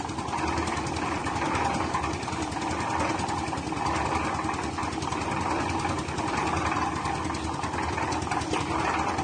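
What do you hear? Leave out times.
Engine-driven drum concrete mixer running steadily as gravel and cement are tipped into the turning drum, with a few short knocks.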